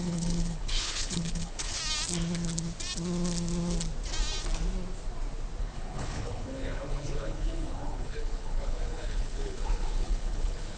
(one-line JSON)
{"date": "2011-06-04 06:40:00", "description": "Brussels, Rue Capouillet, a Bumblebee.", "latitude": "50.83", "longitude": "4.35", "altitude": "66", "timezone": "Europe/Brussels"}